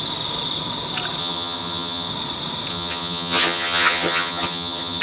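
Crickets trilling steadily at a high pitch, with a few brief sharp sounds, the loudest about three and a half seconds in.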